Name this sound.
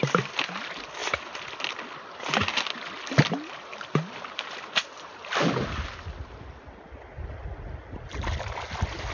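pouring water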